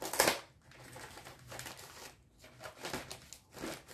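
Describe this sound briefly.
Plastic wrapping on a router crinkling and rustling in irregular handfuls as it is handled and pulled off.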